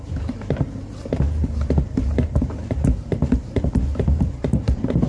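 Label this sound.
rooster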